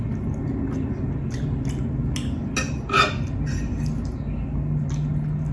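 Metal fork clicking and scraping against a plate as bites of food are picked up, with one louder clink about two and a half seconds in.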